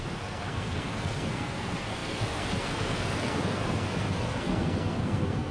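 Waves breaking on a sandy beach, a steady wash of surf, with wind buffeting the microphone in a fluttering low rumble.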